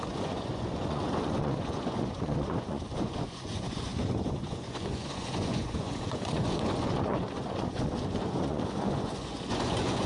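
Wind buffeting the microphone of a handlebar-mounted camera on a mountain bike riding downhill, over the rumble of tyres on a rough, leaf-strewn dirt trail, with scattered knocks and rattles from the bike.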